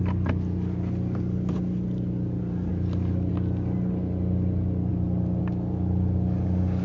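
An engine running steadily nearby, a constant even hum, with a few faint light clicks over it.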